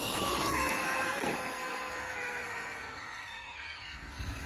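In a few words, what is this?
RC car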